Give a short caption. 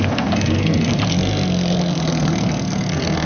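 Vintage race car engine running at low revs as the car rolls slowly along, its note rising and falling slightly with small throttle changes.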